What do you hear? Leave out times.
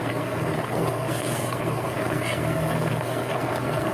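Stockpot of seafood boil liquid at a rolling boil, bubbling steadily with scattered small pops over a steady low hum.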